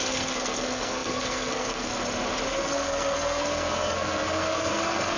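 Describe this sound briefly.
Case 885XL tractor's four-cylinder diesel engine running while driving.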